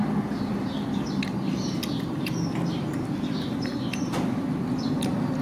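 Small birds chirping: many short, high chirps repeating throughout, with a few sharp clicks and a steady low hum underneath.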